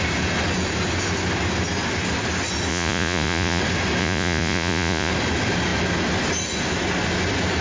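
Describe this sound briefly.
A CSX freight train's locomotive horn sounds two long blasts, one short and one long, the standard grade-crossing signal, over the diesel engines' rumble.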